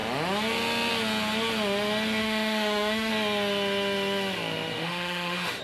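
Two-stroke chainsaw revving up quickly to high speed and running through a cut. Its pitch dips a little about four and a half seconds in, and it stops shortly before the end.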